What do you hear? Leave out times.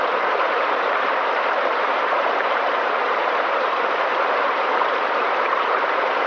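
A small stream running over a low rock cascade into a shallow pool, a steady, even splashing of water.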